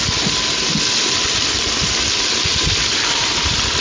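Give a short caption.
Hot oil sizzling steadily around chicken wings deep-frying in a large pot, with scattered soft pops from the bubbling oil.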